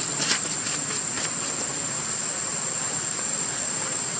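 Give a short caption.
A steady, high-pitched insect drone over a soft outdoor hiss.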